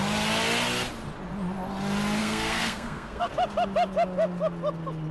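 Mitsubishi Lancer Evolution VIII's stroked 2.2 L turbocharged 4G63 four-cylinder under hard acceleration, heard from inside the cabin. It rises through two pulls with a quick upshift between them and a loud rushing hiss on each pull, then falls away as the driver lifts off. A passenger laughs in short bursts about three seconds in.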